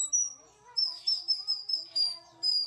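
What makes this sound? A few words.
white-eye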